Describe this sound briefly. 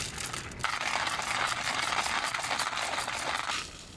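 Coffee-making sounds in a car over steady rain: a few sharp clicks and knocks.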